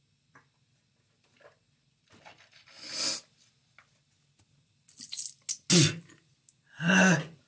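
A young man coughing, his mouth burning from an extremely hot chip. A breathy exhale comes about two and a half seconds in, then a sudden loud cough about five and a half seconds in and a longer, voiced cough about a second later.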